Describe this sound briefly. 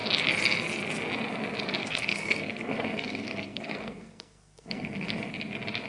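Stones rubbed and scraped against each other and across a hard floor close to a microphone: a dense, continuous gritty scraping full of small clicks.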